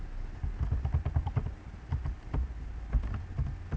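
Computer keyboard typing: a quick, irregular run of keystroke clicks over a low rumble as a password is entered.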